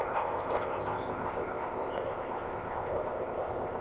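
Steady rumble of a distant train's passenger coaches running past, with faint bird chirps above it.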